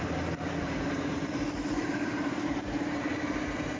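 Coir mill machinery separating coconut-husk fibre from pith, running steadily: a loud mechanical drone with a constant hum.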